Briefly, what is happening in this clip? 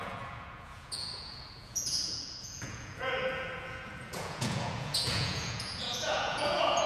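A basketball bouncing several times on a hardwood gym floor, with players' voices calling out indistinctly, echoing in a large gym.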